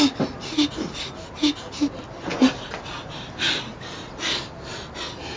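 Quick, shaky gasping breaths with small voiced whimpers, a couple each second: frightened breathing.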